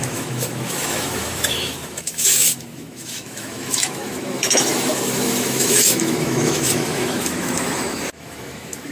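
A butcher's knife cutting beef ribs, with a few sharp clicks of the blade over a steady background rumble. The rumble drops away abruptly near the end.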